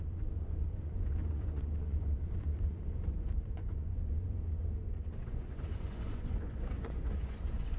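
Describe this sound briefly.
Suzuki Jimny driving slowly, heard from inside the cab: a steady low engine and road rumble.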